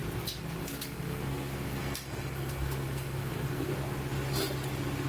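Close eating sounds: a few sharp smacks and clicks as grilled chicken is chewed and torn apart by hand, over a steady low hum.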